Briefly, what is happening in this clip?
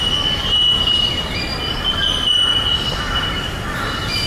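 Bush ambience: a steady high-pitched insect drone runs throughout.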